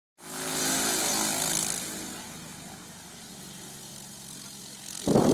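Small propeller plane's engine running steadily, fading away over a couple of seconds into a low hum. About four and a half seconds in, loud gusts of wind buffet the microphone.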